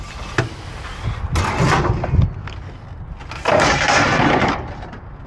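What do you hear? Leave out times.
White metal store shelving pieces clattering and scraping against each other as they are pulled out of a dumpster and handled. The sound comes in several separate rattling bursts, with a few sharp knocks between them.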